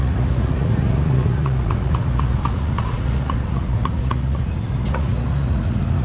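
Meat cleaver chopping grilled braised pork on a chopping board: quick, even knocks about three or four a second, starting about one and a half seconds in, pausing, then resuming near the end. A steady low rumble of street traffic runs underneath.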